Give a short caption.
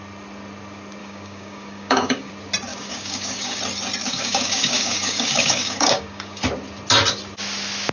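Cooking sounds from a stainless-steel pot: a utensil stirring and scraping, with sharp clinks of metal against the pot.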